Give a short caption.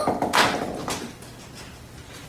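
Small rubber balls from a stacked ball-blaster bouncing toy striking a wooden tabletop.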